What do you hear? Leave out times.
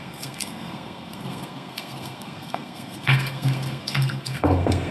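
Stone pestle crushing tomatoes into chili sambal in a stone mortar (cobek and ulekan): wet squishing with soft knocks of the pestle.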